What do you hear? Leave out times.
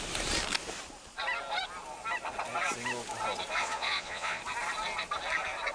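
A large flock of snow geese calling.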